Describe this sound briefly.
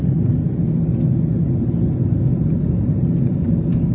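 Steady low rumble of airliner jet engines and airframe, heard inside the passenger cabin as the plane taxis.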